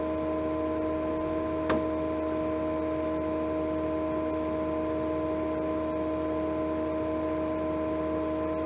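Steady room hum made of several fixed tones, with a single short click about one and a half seconds in.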